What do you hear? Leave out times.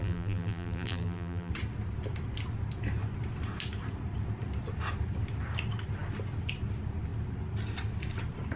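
Close-up mukbang eating sounds: roast duck being chewed.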